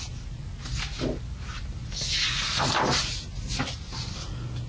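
Sheets of drawing paper being shuffled and slid over one another by hand, with faint rustling swishes; the loudest comes about three seconds in.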